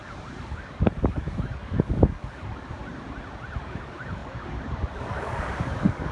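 Emergency-vehicle siren in a fast yelp, sweeping up and down about three times a second, over a low steady rumble, with a few dull thumps about one and two seconds in.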